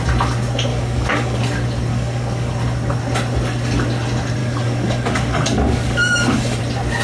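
A short high-pitched animal call with several overtones about five and a half seconds in, over a steady low hum and a few light clicks.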